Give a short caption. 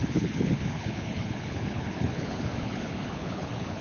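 Cyclone wind buffeting the microphone over heavy surf crashing against a concrete sea wall.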